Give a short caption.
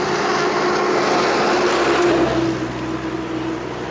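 An engine running steadily.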